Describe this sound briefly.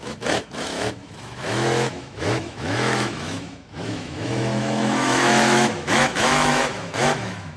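Monster truck engine running hard, revving up and falling back in repeated short surges, with a few moments where the sound breaks off abruptly.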